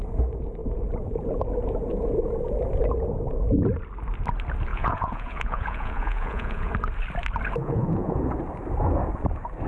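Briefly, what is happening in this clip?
Muffled underwater sound through an action camera's waterproof housing as it is moved about in the sea near the surface while snorkeling: dull water rumble, sloshing and bubbling, with no treble. The level surges irregularly as the camera dips and moves.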